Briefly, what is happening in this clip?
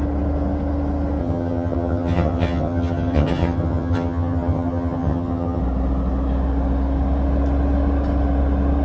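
Heavy diesel engine of earthmoving machinery running steadily.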